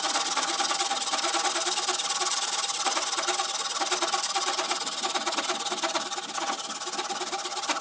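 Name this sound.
hand saw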